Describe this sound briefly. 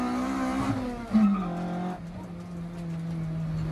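Toyota Corolla AE92's blacktop 4A-GE four-cylinder heard from inside the cabin, revving up steadily through a gear.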